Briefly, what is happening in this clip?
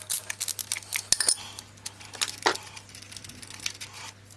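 Metal hand tools clinking and tapping: hex bit sockets rattling together and a socket on the nut and bolts of a Yamaha XS850's ignition plate as it is undone and lifted off. Many short, sharp clicks.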